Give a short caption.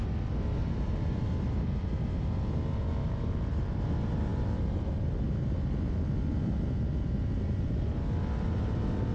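Ducati Diavel's L-twin engine pulling hard under acceleration.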